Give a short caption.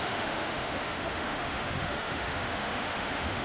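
Steady ocean surf washing against a black lava-rock shore, with wind noise on the microphone.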